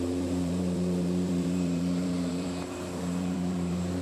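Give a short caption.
Cabin noise of a de Havilland Canada DHC-6 Twin Otter in flight: its Pratt & Whitney PT6A turboprops and propellers make a loud, steady low hum with a thin high whine above it.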